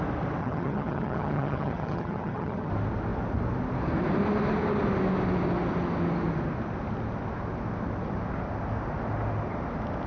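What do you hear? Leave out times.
An engine running steadily under a broad rumble.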